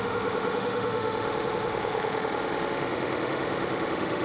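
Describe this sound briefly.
Zexel inline diesel injection pump for an Isuzu 4JB1 being run on an injection-pump test bench, the bench drive turning it at steady speed: a loud, steady mechanical hum with a clear whine.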